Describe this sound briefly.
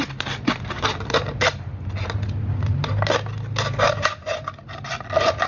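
Folding knife blade cutting through a thin plastic drink bottle: a dense run of sharp crackles and clicks as the plastic crinkles and splits.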